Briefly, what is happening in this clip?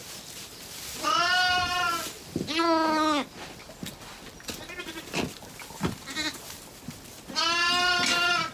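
Zwartbles lambs bleating.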